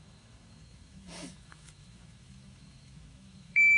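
Shot timer's start beep: one loud, steady, high-pitched beep about a third of a second long near the end, signalling the start of a timed pistol draw.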